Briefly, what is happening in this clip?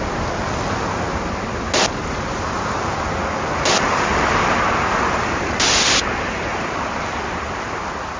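Steady noisy roar of breaking surf, cut by three short, loud bursts of white-noise static.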